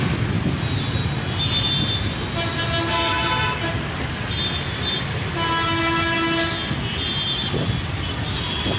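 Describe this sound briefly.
City road traffic.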